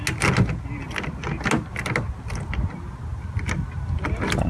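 Irregular sharp clicks and light knocks with no engine running; the loudest single click comes a little under two seconds in.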